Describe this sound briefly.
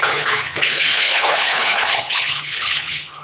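Water poured from one plastic dipper into another, overflowing and splashing into a plastic bucket.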